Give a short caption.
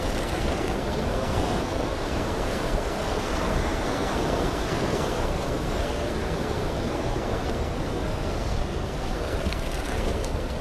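Ocean waves breaking in choppy surf, with steady wind noise on the microphone.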